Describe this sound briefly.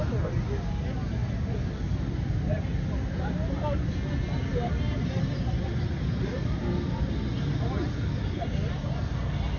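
Steady low engine hum from parked food trucks, under indistinct crowd chatter.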